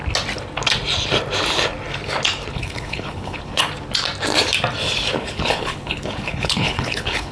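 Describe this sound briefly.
Eating by hand off stainless steel plates: a run of small clicks and scrapes of fingers and food against the metal.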